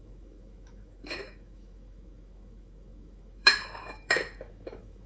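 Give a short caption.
Lidded lacquer bowls, wooden boxes and ceramic dishes handled on a breakfast tray: a string of scattered light knocks and clinks as lids are lifted and dishes set down.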